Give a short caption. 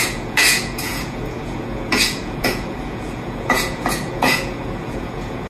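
Wooden salad servers tossing dressed shredded greens on a wooden cutting board: about a dozen irregular knocks of wood on wood.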